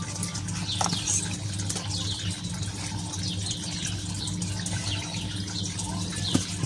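Small birds chirping over and over, short falling chirps, over a steady low hum, with a couple of faint knocks.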